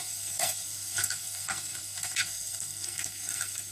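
Egg cracked against a metal spoon: two sharp taps about half a second apart, then scattered small ticks.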